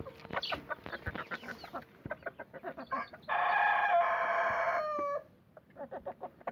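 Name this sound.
rooster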